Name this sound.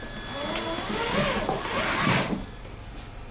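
door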